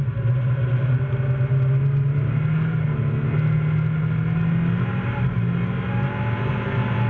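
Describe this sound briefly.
Fiat Seicento rally car's engine, heard from inside the cabin, running at high revs under hard acceleration. Its pitch rises and falls, with several brief drops where the driver lifts off or changes gear.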